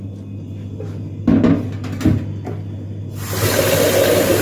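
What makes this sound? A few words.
water tap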